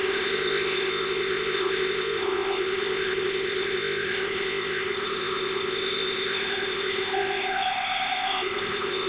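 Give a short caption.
Table-mounted wood router running at a steady high-pitched whine while a small wooden insert is pushed across the bit under a push block. The pitch dips slightly a couple of times as the bit takes the cut.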